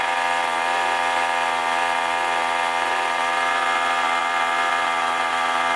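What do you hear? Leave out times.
Yamaha Aerox 50cc scooter's two-stroke engine running on the stand through a Giannelli Extra Chrome expansion-pipe exhaust.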